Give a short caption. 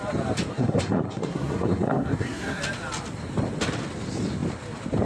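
Wind noise on the microphone over rough open sea, with people's voices calling out at intervals.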